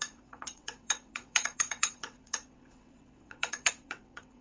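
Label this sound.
spoon in glass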